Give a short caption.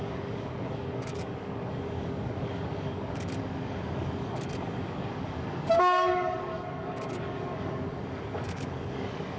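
Heritage diesel railcar train crossing a bridge.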